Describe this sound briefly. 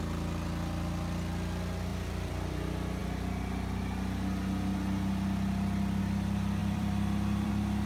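1942 Harley-Davidson WLA's 45 cubic inch flathead V-twin on a dyno pull: the revs climb steadily under load for most of the run.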